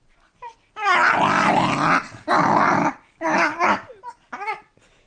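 Beagle puppy vocalizing in play: three loud, throaty growling bursts starting about half a second in, then several short high whines and yips.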